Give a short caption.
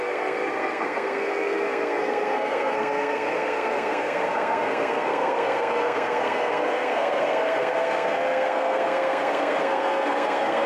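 Meitetsu electric commuter train heard from inside the carriage as it accelerates. Several whining tones from its traction motors climb steadily in pitch as it gathers speed, growing gradually louder, with a few sharp clacks of the wheels over rail joints.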